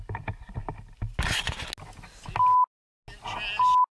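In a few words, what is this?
censor bleep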